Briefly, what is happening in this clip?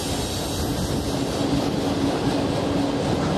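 Freight cars rolling past with steady wheel-and-rail noise and thin wheel squeal.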